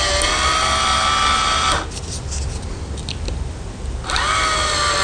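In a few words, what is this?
point motor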